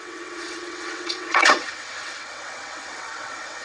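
Telephone dial tone, two steady tones sounding together in the receiver after the other party has hung up. It stops about one and a half seconds in with a short clunk as the handset is put down.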